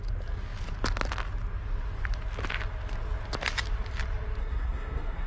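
Footsteps on wet, gritty paving tiles, with a few short crunching crackles, over a steady low rumble.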